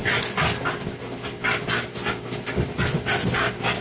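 A dog panting faintly, quick breaths at about three or four a second.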